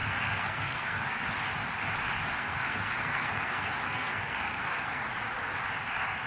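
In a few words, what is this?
applause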